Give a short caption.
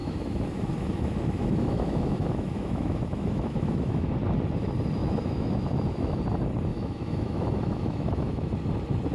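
Wind buffeting the microphone of an action camera on a road bike coasting downhill at close to 30 mph: a loud, steady low rush.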